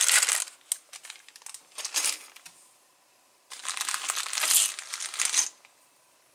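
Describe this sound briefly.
Clear plastic bags full of LEGO bricks crinkling as they are picked up and handled, in irregular bursts.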